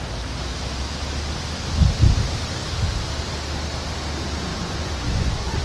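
Steady outdoor background hiss with a low hum beneath, broken by a few brief low bumps about two seconds in.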